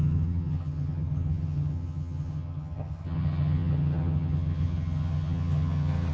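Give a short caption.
An engine running close by: a steady low hum with fine pulsing.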